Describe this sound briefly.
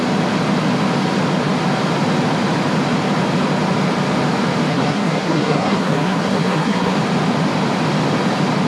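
Steady din of factory machinery, overhead conveyors and a press running.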